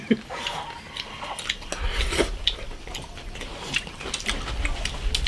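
People eating rice from ceramic bowls with chopsticks: quick clicks of chopsticks against the bowls, with chewing. A low rumble sets in about one and a half seconds in.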